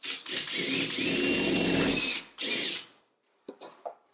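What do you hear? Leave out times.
Cordless drill fixing a small box to the wall: two quick trigger blips.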